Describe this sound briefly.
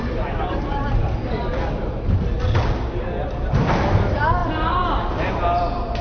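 A squash rally: the ball is struck by rackets and smacks off the court walls again and again at an irregular pace, with sneakers squeaking now and then on the wooden floor.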